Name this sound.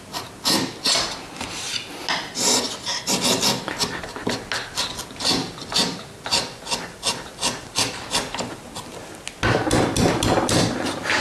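chisel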